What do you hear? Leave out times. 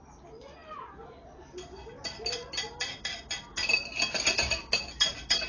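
Wire whisk clicking and scraping against the side of a bowl of cream mixture as it is worked out over a baking dish.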